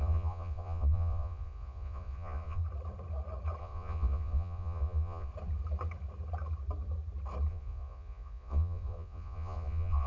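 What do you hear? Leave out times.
Water rushing and splashing along the hulls of a small sailing trimaran under way, over a low rumble. A few louder surges and splashes stand out.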